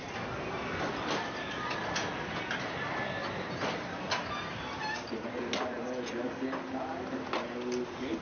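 Mine-ride train running on its track, a steady rumble with repeated clacks and knocks, amid people's voices. From about halfway, a person's long, drawn-out voice wavers toward the end.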